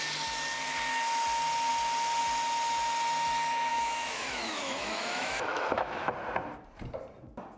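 A biscuit joiner with a dust-extraction hose runs with a steady high whine and a rush of air. About four seconds in it is switched off: its pitch falls as it winds down, and the noise stops about a second later. A few knocks of wood being handled follow.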